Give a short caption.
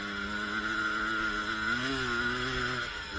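ATV engine running under steady throttle while riding.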